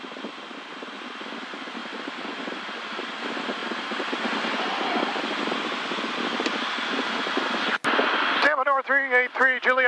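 Steady engine and airflow noise in the cabin of a Cirrus SR20 in a descent, growing steadily louder as airspeed builds. A single click comes about seven and a half seconds in, and a man's voice starts just before the end.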